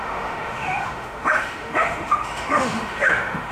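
Belgian Malinois barking, a run of about five short, sharp barks roughly half a second apart, starting about a second in.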